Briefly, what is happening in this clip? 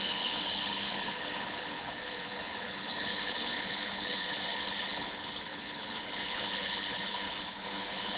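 Bandsaw running, its blade cutting a curved shape out of a wooden blank, with a steady motor hum under the hiss of the cut.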